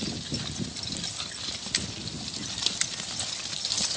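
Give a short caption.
Horse's hooves beating a steady trot on dry turf and dirt.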